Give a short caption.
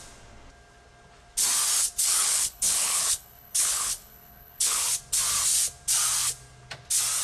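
Gravity-feed paint spray gun running on compressed air, spraying a fine fog of hypochlorous acid disinfectant. It hisses in many separate trigger pulls.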